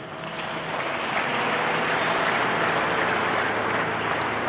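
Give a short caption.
A large congregation applauding.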